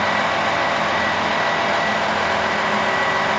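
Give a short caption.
KiHa 283 series diesel express train idling, its underfloor diesel engines running steadily with a thin, high steady tone over the engine sound.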